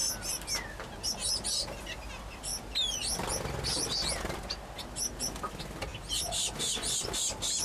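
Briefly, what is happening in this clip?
Aviary finches and canaries chirping with short, high calls, with wings flapping as birds fly between perches.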